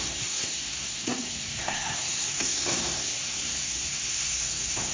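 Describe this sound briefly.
Pork sizzling steadily on a gas grill's grates, with a few short clicks of metal tongs handling the pieces.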